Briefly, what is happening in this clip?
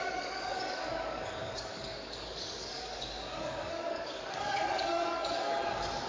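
Basketball dribbled and bouncing on a wooden court in a large sports hall, with sharp knocks at irregular intervals. Voices from players, coaches and spectators call out throughout, echoing in the hall.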